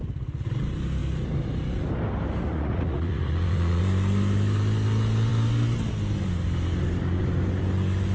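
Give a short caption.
Romet K125's 125cc single-cylinder engine pulling up through the gears.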